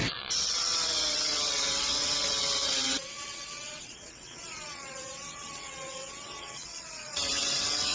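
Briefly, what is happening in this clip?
Angle grinder with a flap disc grinding a weld flush on steel tubing: a motor whine whose pitch sags and wavers as the disc is pressed onto the metal, heard in several stretches that start and stop abruptly.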